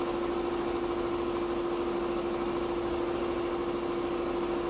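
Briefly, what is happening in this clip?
Richpeace multi-head computerized leather sewing machine stitching, its heads giving a steady pitched hum.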